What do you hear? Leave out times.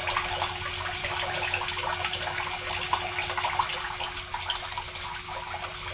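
Cesspool wastewater, pumped out by a fecal pump, gushing from the open end of a layflat discharge hose and running along a channel in the soil.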